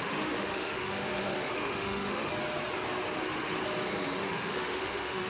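Bissell MultiClean vacuum cleaner running steadily as it is pushed over carpet: a constant rush of suction with a steady motor whine on top.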